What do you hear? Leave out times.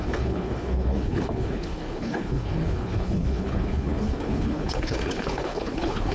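Wind noise on the microphone and tyre rumble from a bicycle ridden over a rough, uneven path, with frequent short knocks and rattles as the bike jolts.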